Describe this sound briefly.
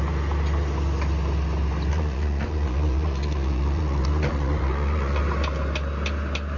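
Heavy diesel engines of earthmoving machines running with a deep, steady hum, the engine note rising and falling slowly.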